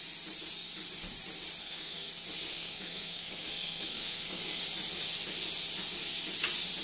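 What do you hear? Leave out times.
Lely A4 milking robot running while it milks a cow.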